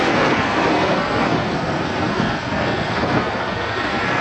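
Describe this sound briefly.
Steady road and wind noise from a car driving along a highway, swelling briefly a few times.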